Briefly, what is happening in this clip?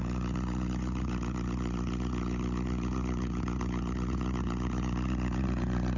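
Honda CB1000R Black Edition's inline-four engine idling steadily after a cold start, through a full aftermarket exhaust system.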